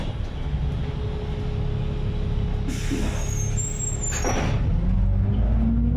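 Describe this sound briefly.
City bus engine running as the bus creeps through traffic, heard from inside the cabin.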